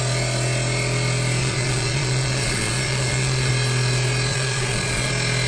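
Rownd desktop CNC lathe running a G-code turning program: a steady motor hum with a thin whine above it.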